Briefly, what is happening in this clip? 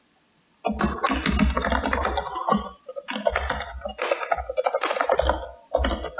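Typing on a computer keyboard.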